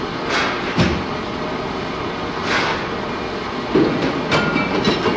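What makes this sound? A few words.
industrial machinery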